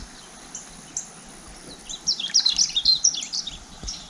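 Wild birds chirping and singing, a quick run of high chirps about two seconds in, over a quiet riverside background.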